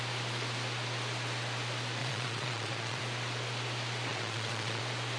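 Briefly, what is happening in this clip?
Steady rain on a covered porch roof, an even hiss, with a steady low hum underneath.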